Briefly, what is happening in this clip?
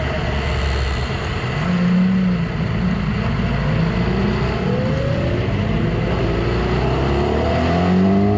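2006 Yamaha R6's 600 cc inline-four engine running hard on track.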